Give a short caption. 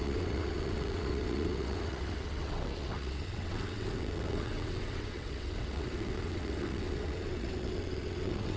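Adventure motorcycle's engine running under way on a dirt road. Its note rises and falls with the throttle over a steady rumble and road noise.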